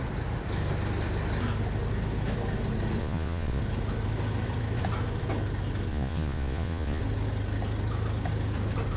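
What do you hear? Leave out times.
A few knocks.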